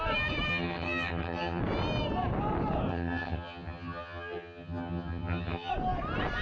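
Several voices shouting and calling over one another, some with long drawn-out yells: spectators urging on the players.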